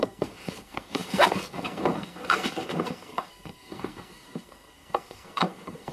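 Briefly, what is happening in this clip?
Cardboard advent calendar being handled and turned in the hands: irregular rustling and scraping of the card, with scattered light taps and clicks.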